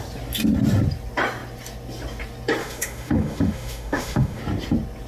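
A plastic drink bottle being picked up and handled with a few short knocks, then a series of gulps and swallows as someone drinks from it, close to the microphone.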